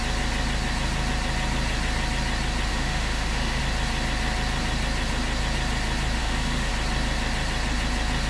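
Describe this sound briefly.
A steady mechanical hum: a constant low rumble with a few thin, unvarying whining tones above it.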